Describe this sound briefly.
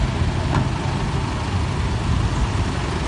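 Engines of police pickup trucks and a utility truck running at low speed in a slow convoy, with street traffic noise and indistinct voices.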